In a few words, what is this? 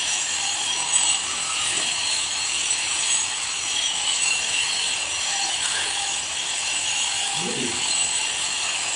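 mallet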